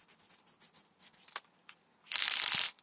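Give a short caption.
Aerosol spray paint can (Rust-Oleum flat camo, solvent-based) hissing in short bursts as paint is sprayed onto a wooden axe handle.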